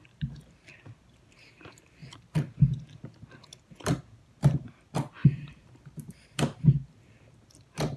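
Hands kneading and pressing a lump of pink and white homemade glue-and-borax slime, making irregular wet pops and squelches every half second to a second.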